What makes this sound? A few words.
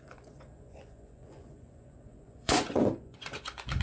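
toy gun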